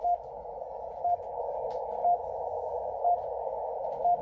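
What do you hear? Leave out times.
RWM time signal from Moscow received on shortwave at 14996 kHz through a Yaesu FTdx10 in CW mode.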